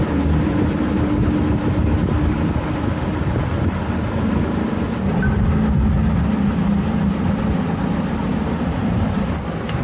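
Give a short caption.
Steady drone of motor-vehicle engines and road traffic, its pitch wavering.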